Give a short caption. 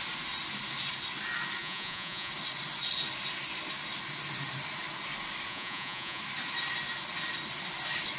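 Vertical band saw mill ripping a log lengthwise as the log is pushed through the blade: a steady, high hiss of the saw cutting the wood.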